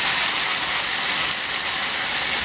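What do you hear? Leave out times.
Spicy chicken and rice cakes in sauce sizzling in a hot cast-iron pan over a wood-burning camp stove.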